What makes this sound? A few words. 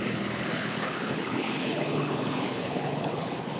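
engine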